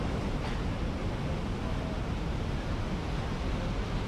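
A large waterfall's falling water: a steady, even rush with no breaks.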